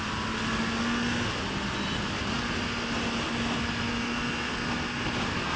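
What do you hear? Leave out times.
Sport motorcycle engine running at cruising speed with wind rushing past.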